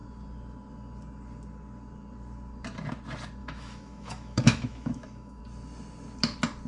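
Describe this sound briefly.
A spoon clinking and scraping against a small bowl as a bean-and-salsa burrito filling is stirred.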